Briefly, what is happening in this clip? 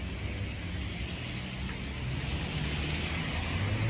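Road traffic on a city street.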